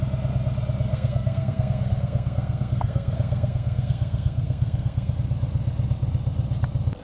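Harley-Davidson touring motorcycle's V-twin engine running with a steady deep pulse as the bike rides by, cutting off suddenly near the end.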